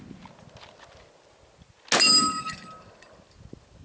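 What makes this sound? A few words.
rifle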